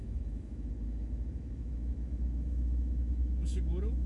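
Low, steady rumble of a school van's engine and tyres on rough asphalt, heard from inside the cabin while driving, getting louder about halfway through.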